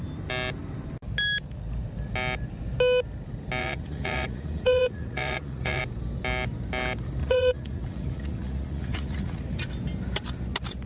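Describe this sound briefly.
Metal detector beeping over buried metal in the hole: short repeated beeps in a lower tone.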